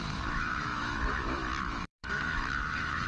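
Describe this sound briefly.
Motocross bike engine, heard from a helmet-mounted camera, revving up and down continuously as the rider works the throttle around the track.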